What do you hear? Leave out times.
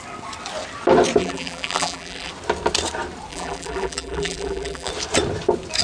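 Knife slicing and scraping the skin off a raw ostrich leg: irregular scrapes and clicks, with a few sharper knocks.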